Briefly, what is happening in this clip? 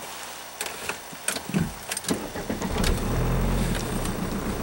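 A few sharp clicks and rattles.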